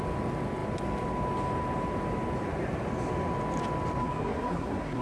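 Steady low rumble of outdoor background noise, with a thin, constant high tone over it.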